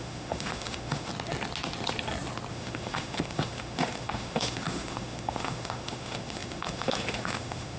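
Silicone spatula stirring and scraping thick whipped chocolate cream against a glass bowl, with irregular soft clicks and squelches.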